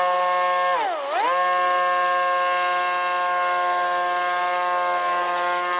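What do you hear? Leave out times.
Aquacraft Cajun Commander RC airboat's motor and air propeller whining steadily.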